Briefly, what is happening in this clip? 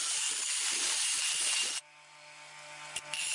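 Bench grinder wheel grinding the steel edge of a rusty cleaver-style knife blade.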